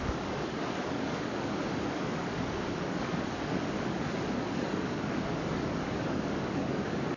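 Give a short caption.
Strong wind buffeting the microphone.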